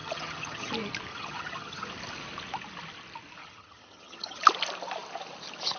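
Shallow water trickling and lapping, fading about three and a half seconds in, followed by a few sharp splashes near the end.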